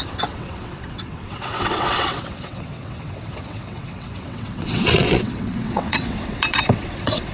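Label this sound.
tableware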